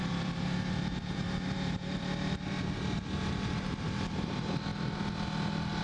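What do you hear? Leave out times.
Ducati 1299 Panigale S's V-twin engine running at steady, moderate revs under light throttle, its pitch gliding gently up and down with no hard revving.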